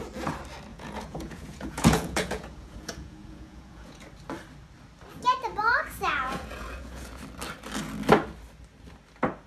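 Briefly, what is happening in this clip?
A cardboard toy box being opened by hand: irregular knocks, thumps and scrapes of cardboard as flaps are pulled and the box is shifted on a desk.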